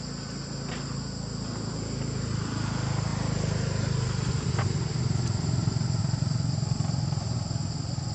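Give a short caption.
Steady high-pitched insect chorus droning without a break.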